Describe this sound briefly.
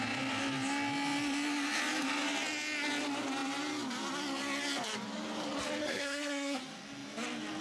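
Rallycross race car engines revving hard as the cars lap the track.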